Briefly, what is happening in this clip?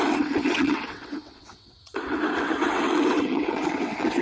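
Hart 20-volt battery RC truck driving on loose dirt, its electric motor and spinning tyres giving two bursts of throttle: a short one.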